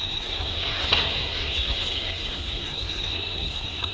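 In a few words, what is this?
insects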